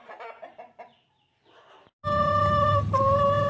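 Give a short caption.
Chickens calling.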